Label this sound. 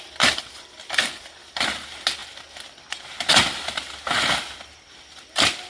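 machete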